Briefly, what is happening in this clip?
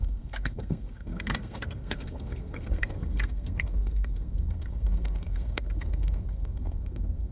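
Inside the cabin of a four-wheel-drive vehicle driving over rough desert sand tracks: a steady low rumble of engine and tyres.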